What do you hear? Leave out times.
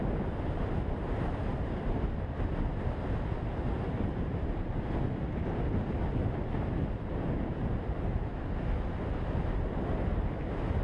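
Loud, steady rush of wind buffeting the microphone of a handlebar-mounted camera on a road bike descending at speed.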